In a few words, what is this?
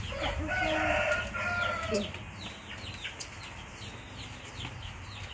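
rooster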